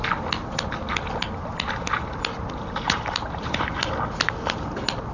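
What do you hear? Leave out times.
Wooden-handled rake dragged over wet grass and soil, the handle carrying the camera: a steady run of sharp clicks and taps.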